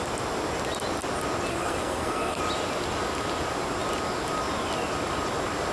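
Steady outdoor background noise with faint, scattered bird chirps, and two light clicks about a second in.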